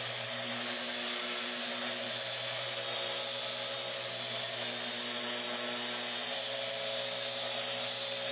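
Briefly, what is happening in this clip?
Bosch GET 75-150 geared eccentric sander running steadily as it is pushed across a pine board, sanding off old paint. The tone shifts slightly from moment to moment as the sander moves and is pressed.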